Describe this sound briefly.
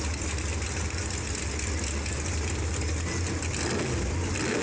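Drag race car engines running loudly at the starting line, a steady heavy rumble.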